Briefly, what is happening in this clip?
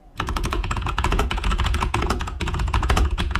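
Fast typing on a computer keyboard: a rapid run of key clicks.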